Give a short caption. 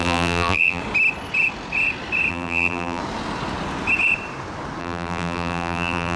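Road traffic at a busy city junction.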